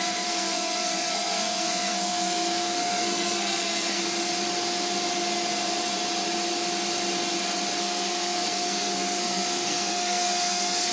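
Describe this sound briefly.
Electric router running steadily with a constant whine as it cuts a circle into a round wooden board, cutting out a ring.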